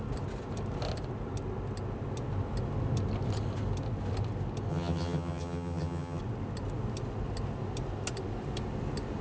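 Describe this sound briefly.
A car heard from inside the cabin while it is driven, with a steady low engine and road rumble.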